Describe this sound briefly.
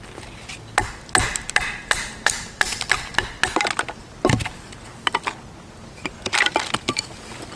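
Wooden baton striking the spine of a small Neanderthart Lusievo neck knife, driving it down through a short log section to split kindling.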